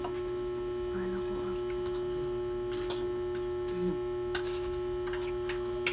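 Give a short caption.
Steady electrical mains hum with a held tone in it, and now and then short clicks of forks and spoons against plates as noodles are served and eaten.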